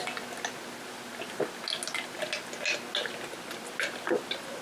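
Close-miked mouth sounds of someone drinking from a glass of an iced drink: soft sips and swallows with a scatter of small clicks.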